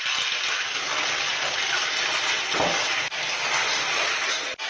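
Oil sizzling steadily in a frying pan on a stovetop.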